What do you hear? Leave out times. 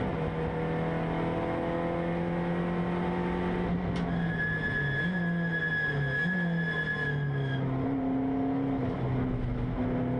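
Mazda race car's engine heard from inside the stripped cabin under hard acceleration on track, its pitch climbing through each gear and dropping back at each shift.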